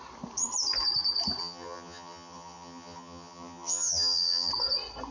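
A songbird singing the same short phrase twice: a high note that slides down into a rapid trill of repeated notes, each phrase about a second long, the first about half a second in and the second near the end.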